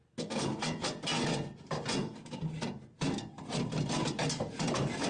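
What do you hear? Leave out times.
Steel exhaust pipes clanking, knocking and scraping as a pipe with a bent collar is pushed and worked onto its mating pipe. The collar keeps binding. The rattling comes in two long runs of rapid knocks with a short pause between them.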